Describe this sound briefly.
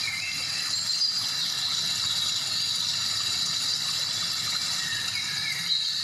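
Steady rush of a waterfall.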